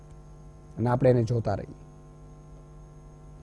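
Steady electrical mains hum on the studio audio line, a low buzz with several evenly spaced tones. A man's voice speaks one short phrase about a second in.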